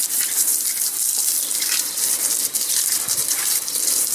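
Garden hose spray nozzle jet hissing steadily and spattering against a car's alloy wheel and tyre, rinsing off brake dust and wheel cleaner.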